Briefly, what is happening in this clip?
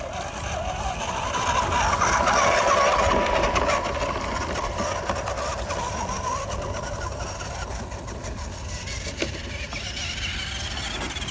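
Tamiya CC-01 Landfreeder 1/10 scale 4WD RC truck's electric motor and gearbox whining as it drives over rough ground, rising and falling with throttle and distance.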